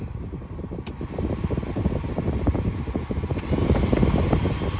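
Car air-conditioning blower running, its air stream buffeting the microphone as a low rumble that grows louder. A single light click about a second in.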